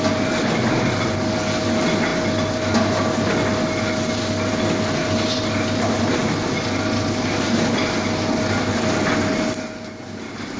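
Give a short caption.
Horizontal flow-pack wrapping machine running steadily as it wraps baguettes: a continuous mechanical clatter over a steady hum.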